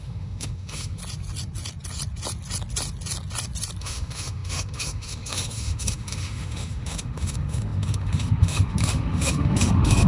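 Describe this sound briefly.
A hand tool scraping coarse, gritty soil in quick, repeated scratches as it digs around a buried stone.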